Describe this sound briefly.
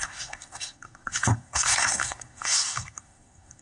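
Handling noise as cables and plugs are fitted together on a Raspberry Pi wearable computer rig.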